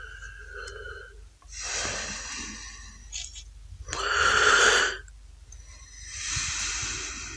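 Soft breathing close to the microphone, four slow breaths about a second long each, the third the loudest, with light rustling and a few small clicks of comic-book paper pages being turned.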